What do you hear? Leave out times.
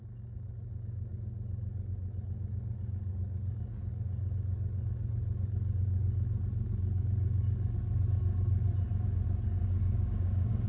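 CSX freight train.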